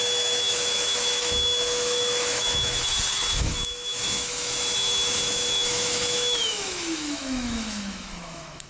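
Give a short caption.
Electric air blower running steadily with a high whine over a rushing hiss, blowing dust off the wall.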